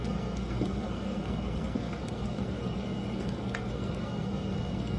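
A steady electrical hum with a faint even hiss underneath, and a single light click a little after the middle.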